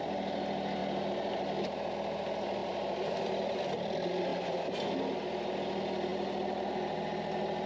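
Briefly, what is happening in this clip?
Branson 2515H compact tractor's 25-horsepower diesel engine running steadily while its loader bucket, fitted with a tooth bar, digs into hard red clay.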